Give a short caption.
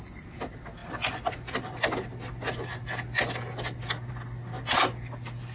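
Plastic wire-harness connectors being unplugged from the circuit boards of a Kyocera ECOSYS M2540 printer: scattered light clicks and taps.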